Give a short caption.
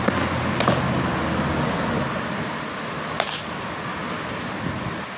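Softball smacking into leather gloves: a catcher's mitt taking pitches and the pitcher's glove taking the throws back. There are sharp single pops.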